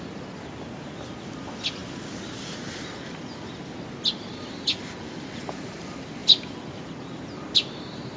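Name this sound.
bird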